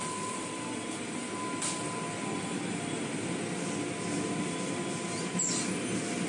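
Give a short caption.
Automatic car wash machinery heard from inside the car: a steady rush of water spray and spinning cloth brushes on the body and windshield, with a thin steady whine and a few sharp knocks.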